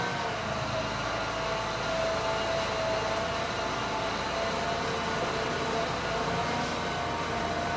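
A steady mechanical drone: several held whining tones over an even noisy hum.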